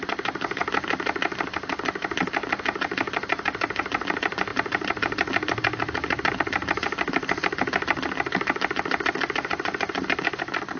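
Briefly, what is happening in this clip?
PM Research No. 3 model steam engine running on steam from its boiler, with a rapid, even clatter of beats.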